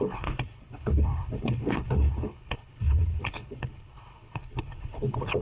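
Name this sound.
barn owl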